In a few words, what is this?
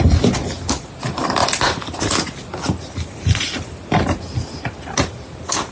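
trading cards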